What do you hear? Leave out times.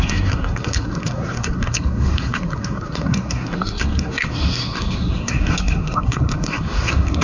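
A cat eating soft wet food from a foil tray: wet chewing and smacking, with many irregular sharp clicks.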